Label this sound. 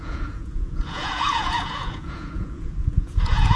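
fishing reel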